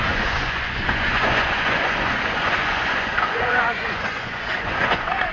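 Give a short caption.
Skis and a rescue toboggan hissing and scraping over packed snow at speed.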